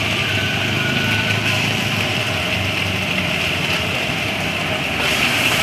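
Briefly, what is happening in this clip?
Mie goreng stir-frying in a wok: steady sizzling, with a metal spatula scraping and clinking against the pan.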